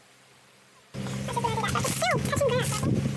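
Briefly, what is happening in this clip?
Electric horse clippers switched on and running with a steady hum, rising to speed as they start, while they are tried out to see if they work.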